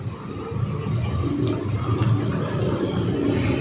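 Street traffic passing close: car engines and a motor scooter running by, the rumble growing louder about a second in and then holding steady.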